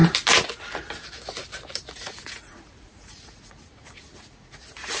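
Packaging around a comic book being handled and opened: a burst of crinkling and crackling in the first second, then a few faint rustles and ticks over the next couple of seconds.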